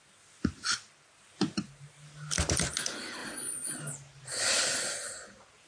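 A few quiet clicks at a computer, with a louder cluster of sharp clicks about two seconds in, then a soft breath-like hiss.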